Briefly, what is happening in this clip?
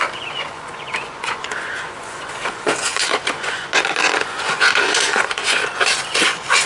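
Cardboard collector's box being handled and opened by hand.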